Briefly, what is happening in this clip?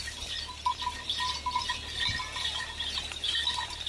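Small bells on a pair of working bullocks jingling in uneven pulses as the animals pull a loaded sugarcane cart, over a steady low rumble.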